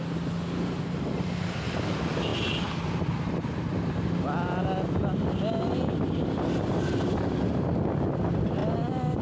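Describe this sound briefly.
City traffic heard from a moving vehicle.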